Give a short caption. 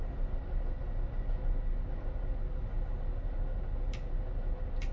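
Y-train diesel railcar running along the line, heard from the driver's cab as a steady rumble of engine and wheels.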